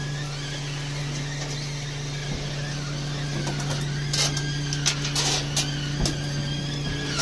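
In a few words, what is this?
tow truck winch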